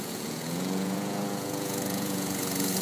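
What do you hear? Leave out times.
Walk-behind lawn mower running steadily as it cuts.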